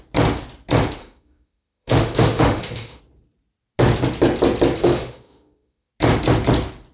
Sound effects > Objects / House appliances
DOORKnck-Samsung Galaxy Smartphone, CU Master Bathroom Door, Knocks, Pounds Nicholas Judy TDC
A master bathroom door knocks and pounds.
door, foley, knock, Phone-recording, pound